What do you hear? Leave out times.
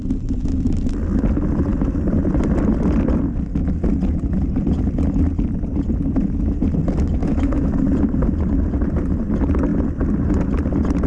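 Wind buffeting an action camera's microphone as a mountain bike descends fast, with a steady low rumble of tyres on the trail and frequent rattles and knocks from the bike over rough ground.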